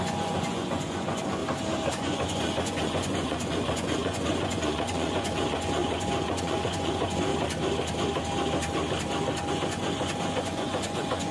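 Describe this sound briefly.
18 HP old stationary diesel engine running steadily, with a fast regular knocking beat, driving a mini flour mill by a flat belt.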